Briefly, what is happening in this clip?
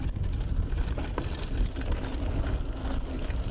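Wind rushing over a chest-mounted action camera's microphone as a Yeti SB75 mountain bike descends a dry dirt trail at speed, tyres rolling over dirt and stones with scattered clicks and rattles from the bike.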